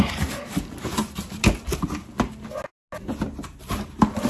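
Irregular taps, knocks and rustling from a cardboard gift box being handled and moved about. The sound cuts out completely for a moment about three seconds in.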